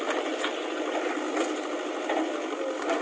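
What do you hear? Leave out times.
JCB 3DX backhoe loader's diesel engine running steadily under load while the backhoe digs and dumps soil.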